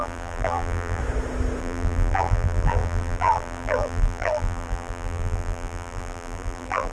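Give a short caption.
Hunting hound yipping and whining eagerly in about seven short cries, each falling in pitch, over a steady low hum and rumble.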